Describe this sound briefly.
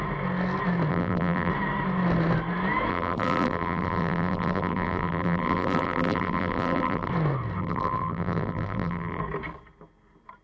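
Formula Student race car's engine heard onboard, revving up and down again and again as the car accelerates and brakes through a tight, twisting course, with a steady whine running underneath.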